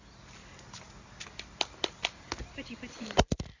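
A series of sharp clicks and knocks over faint outdoor background noise, ending in two loud low thumps about three and a half seconds in.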